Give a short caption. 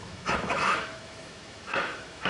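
Metal parts clinking and knocking as a motorcycle front axle and wheel hub are fitted back into the fork.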